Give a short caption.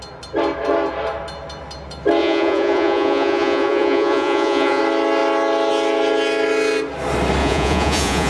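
A crossing bell dings steadily while a CN SD70M-2 locomotive's horn sounds the grade-crossing signal: long, long, short, long, getting louder as the train nears.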